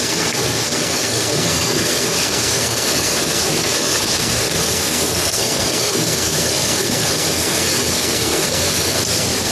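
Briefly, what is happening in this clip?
Green gram sprout vadas deep-frying in oil in a kadai on a low flame: a steady sizzle and bubbling, with a few light clicks as the vadas are turned.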